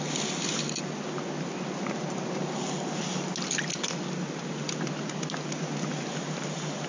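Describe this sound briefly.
Light clicks and crinkles from jigging a short ice-fishing rod over a hole in the ice.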